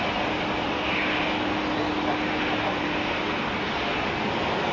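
Jet airliner engine noise: a steady, even rush, with a faint steady hum through the first few seconds.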